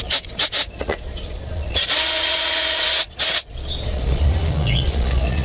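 Cordless drill running in one steady burst of about a second, then a second short burst, with a few sharp handling clicks before it.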